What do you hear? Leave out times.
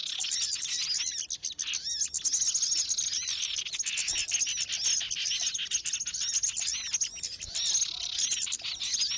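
Bird-lure recording of many small wild birds calling at once: a dense, loud chorus of rapid high chirps and twitters that runs on without a break.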